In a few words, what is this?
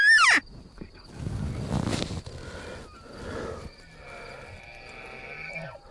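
elk call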